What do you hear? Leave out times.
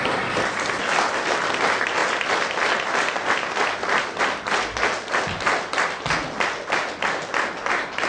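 Audience applauding.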